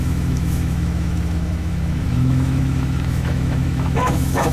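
A vehicle engine running at low revs, its note rising a little about two seconds in.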